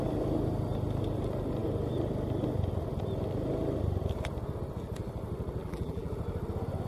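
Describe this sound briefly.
Small motor scooter engine running steadily at low speed while riding, heard up close, with a few light clicks.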